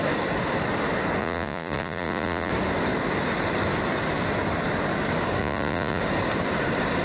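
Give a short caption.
Backpacking canister gas stove burning at a steady, even hiss under a pot of water being heated.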